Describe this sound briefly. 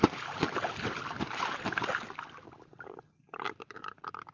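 Shallow swamp water splashing and sloshing as a shot purple heron is grabbed and pulled out of it by its legs.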